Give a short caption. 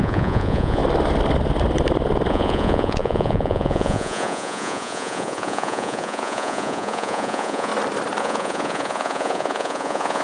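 Eurocopter AS350 B3+ Écureuil single-turbine helicopter hovering low over the pad, its main rotor beating with a deep steady throb over the turbine's rushing noise.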